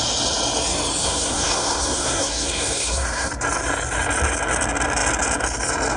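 Handheld gas torch flame hissing steadily as it is played over a solidly iced-up refrigeration evaporator section to melt the ice off.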